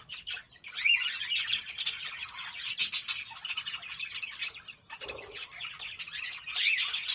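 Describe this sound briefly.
A flock of budgerigars and cockatiels in an aviary chattering, warbling and chirping without pause.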